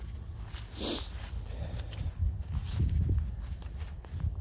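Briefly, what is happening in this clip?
Soft footfalls on grassy ground over a low rumble.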